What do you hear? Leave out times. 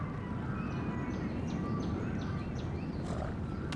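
Outdoor riverbank ambience: a steady low rumble with faint short bird chirps.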